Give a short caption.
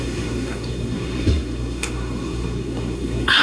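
A person's breathing.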